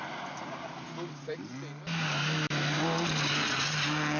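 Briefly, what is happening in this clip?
Rally cars on a gravel stage, Volvo saloons among them, passing one after another with engines revving hard. The pitch climbs and drops through gear changes and lifts, over loose gravel noise under the tyres. About four loud passes come and go.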